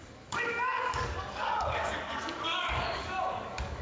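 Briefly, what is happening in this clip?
Basketball dribbling on a hardwood gym floor, a run of repeated thumps, with short high sneaker squeaks and voices calling out, all echoing in the gym.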